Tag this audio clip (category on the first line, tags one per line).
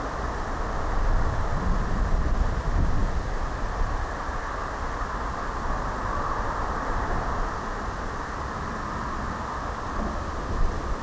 Soundscapes > Nature
phenological-recording
soundscape
alice-holt-forest
meadow
nature
natural-soundscape
raspberry-pi
field-recording